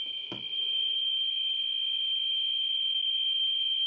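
Geiger counter's audio sounding a continuous high-pitched buzz as its probe sits on a radium-dial clock: the count rate is so high that the clicks run together into one steady tone. A single knock comes about half a second in, and the buzz grows louder just after it.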